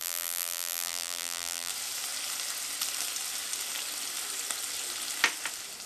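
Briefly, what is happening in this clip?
Bacon sizzling as it fries in a hot enamelled pot, a steady crackling hiss.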